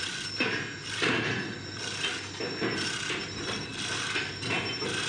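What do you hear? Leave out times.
Irregular metallic clanks and chain rattling from a hand chain hoist hung from a tripod as it is worked to handle rail. A steady high insect trill carries on behind.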